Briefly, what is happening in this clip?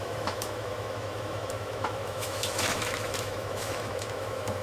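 Light, sharp clicks and taps, a few at a time and irregularly spaced, from a hand tool worked against a resin pot and worktop, over a steady hum.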